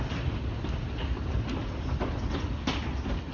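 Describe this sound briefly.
Hailstorm: hailstones striking in irregular sharp cracks over a steady low rumble.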